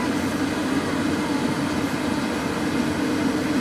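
Komatsu crawler excavator's diesel engine running steadily, a constant drone, while it works its boom and bucket.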